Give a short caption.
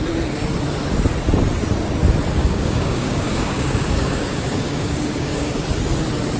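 Gannet Pro waterproof drone's propellers humming faintly under heavy wind noise on the microphone as it descends.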